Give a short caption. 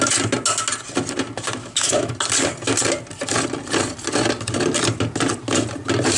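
Roasted chestnuts clattering against each other and the air fryer basket as they are tossed by hand to coat them in butter.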